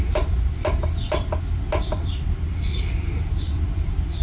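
Plastic push button on a battery communication hub's front panel clicking as it is pressed, four presses about half a second apart in the first two seconds, then stopping. Faint bird chirps follow, over a steady low hum.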